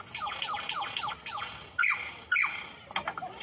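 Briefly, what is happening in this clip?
Superb lyrebird mimicking laser-gun 'pew pew' sounds: a rapid run of quick falling whistled notes, broken by a few louder, sharper notes.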